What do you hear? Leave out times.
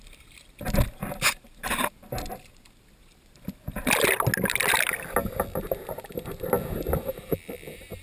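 Water sloshing and gurgling around a GoPro's waterproof housing as it rides at the waterline, broken by about ten irregular sharp splashes and knocks.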